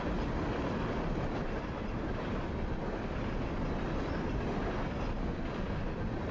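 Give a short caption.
Freight train of open-top hopper cars rolling past: a loud, steady rumble and rattle of steel wheels on the rails.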